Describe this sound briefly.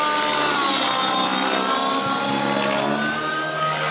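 Radio-controlled model helicopter, an Align T-Rex, flying overhead: its motor and rotor whine rises and falls in pitch several times as the throttle and rotor speed change.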